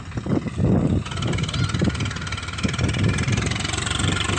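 Swaraj 744 FE tractor's diesel engine running as the tractor moves across a field, with a steady hiss joining in about a second in.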